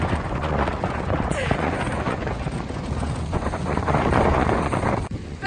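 Strong wind buffeting the microphone in a dense, steady rumble, cutting off abruptly near the end.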